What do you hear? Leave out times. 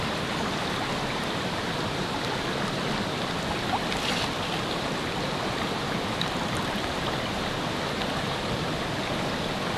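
A river flowing steadily.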